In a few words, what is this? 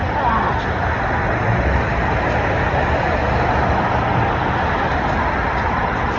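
traffic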